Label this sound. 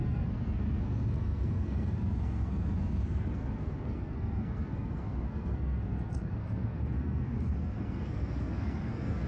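traffic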